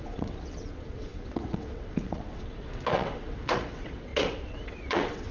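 A run of six even knocks, about three every two seconds, starting about two and a half seconds in, with faint high chirps between them.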